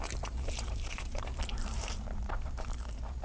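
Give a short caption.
Close-miked chewing and biting as a mouthful of spicy mutton and biryani is eaten by hand. It is a dense run of irregular sharp clicks over a steady low hum.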